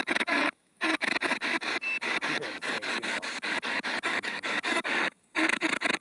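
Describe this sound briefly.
Spirit box radio sweep played through a small Altec Lansing portable speaker.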